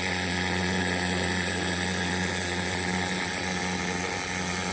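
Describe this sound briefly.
Needle scaler running steadily, its needles hammering rust and scale off a cast steam-engine part.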